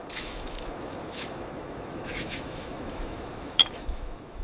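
Hands handling dried leaves and herbs: soft rustles and squishes of the poultice being pressed on, over a steady background hiss, with one sharp click about three and a half seconds in.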